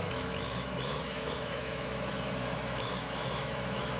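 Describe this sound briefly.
Diesel engine of a Kubota DC70 combine harvester running steadily as the tracked machine works through the mud.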